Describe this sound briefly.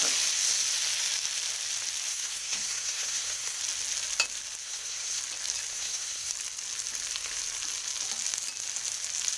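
Bitter gourd, onions and fried potatoes sizzling in oil in a wok, with a spatula stirring and scraping through them and scattered sharp clicks against the pan.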